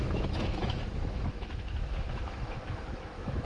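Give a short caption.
Wind buffeting the microphone over the rattle and rumble of a mountain bike's tyres, frame and chain on a rough dirt trail during a fast downhill run.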